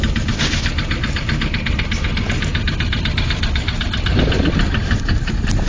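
Small fishing boat's engine running steadily, a low rumble with a rapid, even ticking on top.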